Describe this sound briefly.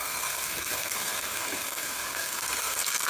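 Hot oil poured through a wire strainer onto crushed dried chilies and garlic, sizzling as it hits. The oil is hot enough to fry the chili on its own.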